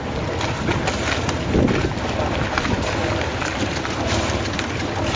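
Wind buffeting the microphone, a steady rushing with frequent flutters, over faint indistinct voices of onlookers.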